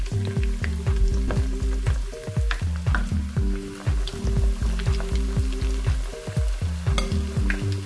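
Battered chicken drumsticks deep-frying in hot oil in a stainless steel pot: a steady sizzle with many scattered sharp crackles.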